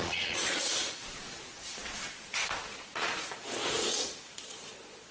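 Metal spoon scraping and clinking in a glass jar of sugar as a tablespoon is scooped out: a scrape at first, then a few sharp clicks and knocks.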